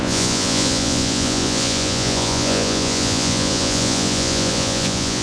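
Toshiba BTD13 CNC horizontal boring mill running: a steady mechanical hiss with a low hum under it.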